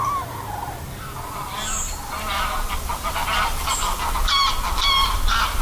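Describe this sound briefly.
Many birds calling at once, a busy overlapping chorus of honking calls. It grows louder and denser.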